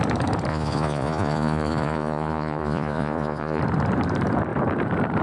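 Motorcycle running at road speed with wind rushing over a helmet-mounted phone's microphone, a steady loud rush with a fluttering edge.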